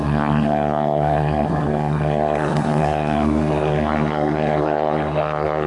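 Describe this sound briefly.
Two North American AT-6D Texan trainers flying a display overhead, their nine-cylinder Pratt & Whitney R-1340 radial engines and propellers making a loud, steady, many-toned drone.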